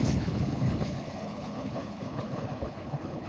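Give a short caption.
Loaded coal wagons of a freight train rolling past, their wheels clattering on the rails.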